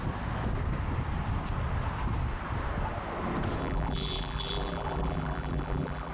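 Street traffic noise with a constant low rumble, and a brief high-pitched double beep about four seconds in.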